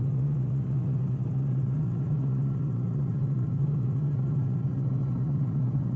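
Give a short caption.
Snowmobile engine running at a constant, unchanging pitch while riding across the snow.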